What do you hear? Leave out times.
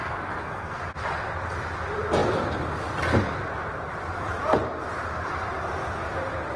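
Ice hockey play on an indoor rink: skate blades scraping the ice in hissing swells, with several sharp knocks of sticks and puck against each other and the boards.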